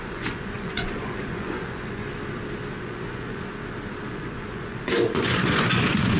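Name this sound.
impact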